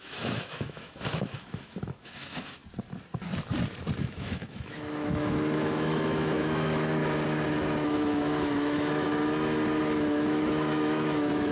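Plastic bags rustling and thudding, with steps in snow, as heavy bags are handled; about five seconds in, a snowmobile engine takes over, running at a steady, unchanging pitch while riding.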